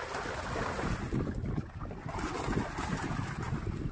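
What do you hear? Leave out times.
Wind rumbling on the microphone.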